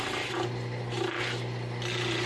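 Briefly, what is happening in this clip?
Old AC electric motor running with a steady mains hum.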